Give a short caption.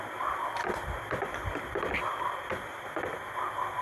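Close-up eating sounds of people chewing rice and squid by hand: a string of short, wet mouth clicks and lip smacks at irregular intervals over a faint steady background hum.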